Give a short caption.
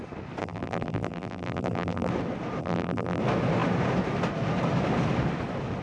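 Train running at speed, a steady rumble with irregular sharp clicks of the wheels over the rail joints.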